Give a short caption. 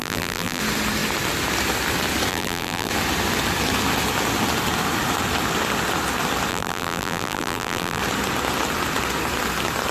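Heavy rain falling steadily on a flooded street.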